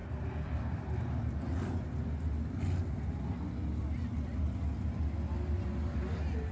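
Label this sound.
race car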